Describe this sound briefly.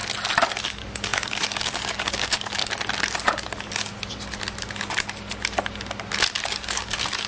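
Clear plastic packaging crinkling and crackling as it is handled, in long stretches.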